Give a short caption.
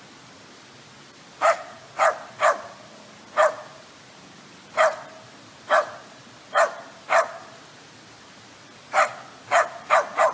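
A Kai Ken dog barking over and over: short barks, some alone and some in quick runs of four or five.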